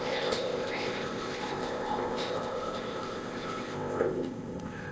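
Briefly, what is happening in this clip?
Motorized curtains closing.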